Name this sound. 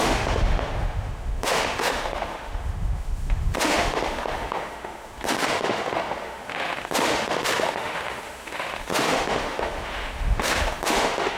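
firework battery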